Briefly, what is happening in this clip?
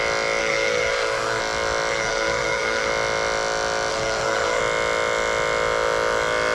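Corded electric dog-grooming clipper fitted with a 30 blade running steadily, a constant buzzing hum, as it trims a puppy's paw pads.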